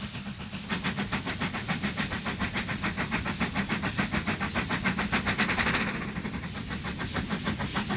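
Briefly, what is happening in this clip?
South African Railways Class NG15 2-8-2 narrow-gauge steam locomotive, built by Henschel in 1931, working a train: rapid steady exhaust chuffs with steam hissing.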